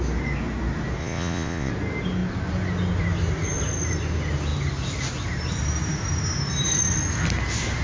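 Outdoor background: a steady low rumble like a distant engine or traffic, with small birds chirping now and then and a few high whistled notes in the second half.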